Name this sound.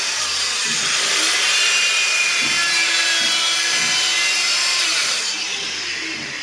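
tile cutter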